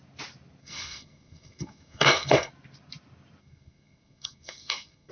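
Sealed cardboard trading card box being handled and opened by hand: scattered brief scuffs and rustles, the two loudest close together nearly two and a half seconds in and a few more near the end.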